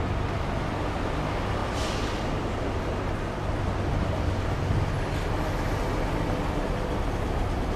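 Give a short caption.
City street traffic heard from a bicycle.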